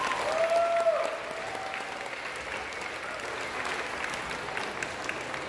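Audience applauding, a dense patter of clapping that peaks about half a second in, with a voice or two calling out over it near the start.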